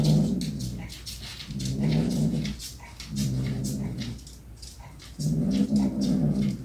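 Mating cats, the tom gripping the crouched queen's neck, giving four low, drawn-out moaning calls, each about a second long with short pauses between.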